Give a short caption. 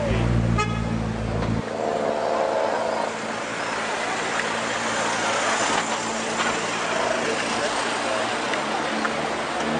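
Lamborghini Gallardo V10 running at idle, its pitch rising and falling in short blips.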